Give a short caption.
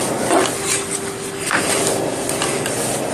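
Wooden rolling pin rolling out dough on a wooden board: soft rubbing with a few light knocks.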